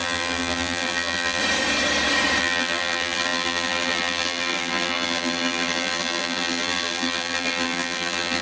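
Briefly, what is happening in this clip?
Florida East Coast Railway freight train's gondola cars rolling past, a steady, continuous noise of steel wheels on rail that holds level throughout.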